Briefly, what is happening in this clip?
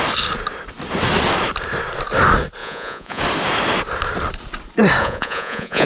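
Heavy breathing in a run of loud, noisy breaths.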